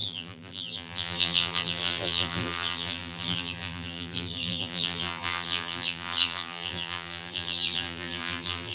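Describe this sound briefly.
A brood of newly hatched chicks peeping continuously: many high, short, falling peeps overlapping in a constant chorus.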